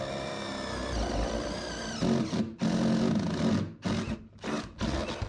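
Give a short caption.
Power drill boring holes for electrical cable.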